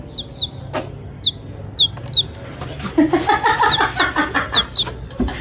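Baby chick peeping: short, high, slightly falling peeps about twice a second. In the middle, for about two seconds, a louder run of rapid, lower clucking calls.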